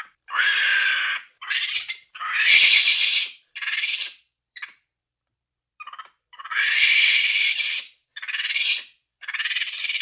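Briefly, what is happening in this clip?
Monkeys calling.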